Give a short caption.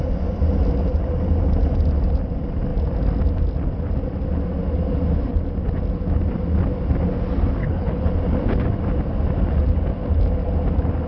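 Wind buffeting the microphone of a handlebar-mounted action camera on a fast bicycle descent, a heavy steady rumble, with tyre noise on the tarmac underneath.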